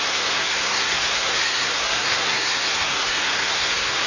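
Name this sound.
rain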